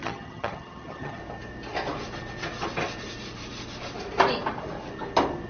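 Handling noise: a handful of light knocks and clicks, with rubbing scrapes between them, over a low steady background.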